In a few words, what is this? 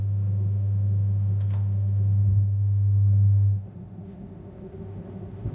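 electrical hum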